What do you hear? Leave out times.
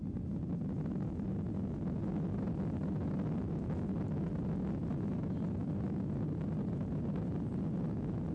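Cabin noise of a Boeing 737-800 taxiing.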